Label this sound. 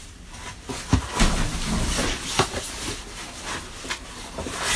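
cardboard box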